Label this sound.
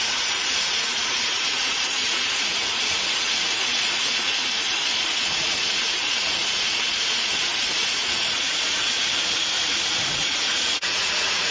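blender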